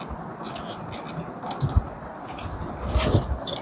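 Light, scattered clicks and scrapes of hands handling plastic equipment parts and fittings.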